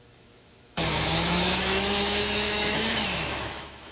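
Chainsaw running at high speed through a downed tree trunk. It starts suddenly about a second in, its pitch climbs slowly, then drops off near the end.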